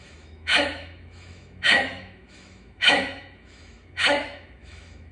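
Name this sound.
woman chanting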